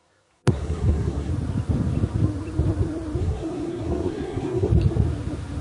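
Wind buffeting the microphone outdoors, a loud gusting rumble that starts suddenly about a second in, with a low wavering hum running over it.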